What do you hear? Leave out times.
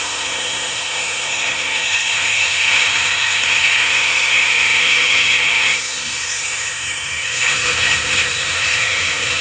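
A Gillette Intimate cordless, battery-powered hair trimmer with an 11 mm guide comb runs steadily against a goatee.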